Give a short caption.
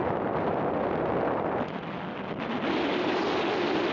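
Wind rushing over the microphone of a camera mounted on a moving motorcycle, an even roar with no clear engine note.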